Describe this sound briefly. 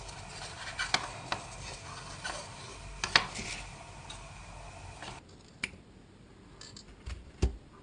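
Thin wire being wrapped and twisted around strips of toilet-roll cardboard, giving irregular scratching and small clicks of wire against cardboard.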